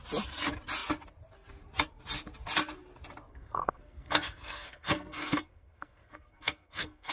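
Black plastic mulch crinkling and a hand-held seedling transplanter jabbing through it into the soil: a string of short, irregular rasping rustles, about one or two a second, with quiet gaps between.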